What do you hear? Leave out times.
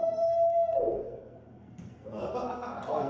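A sharp knock.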